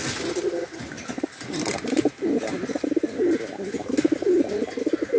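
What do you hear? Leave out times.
Lahore pigeons cooing over and over, low rolling coos one after another.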